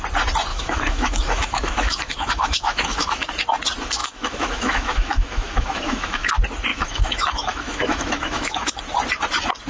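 Close-miked mouth sounds of someone chewing raw fish slices and then a mouthful of green sprouts: a dense run of quick wet smacks and clicks.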